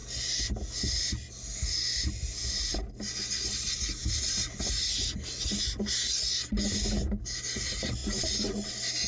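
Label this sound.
barn owl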